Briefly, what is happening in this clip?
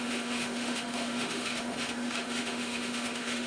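Electric bandsaw running steadily, with a strong motor hum under the whirring, rattling noise of the blade.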